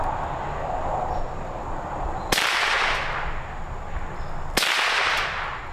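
Two gunshots about two seconds apart, each a sharp crack followed by a hissing echo that fades over about a second, fired at a squirrel in the treetops.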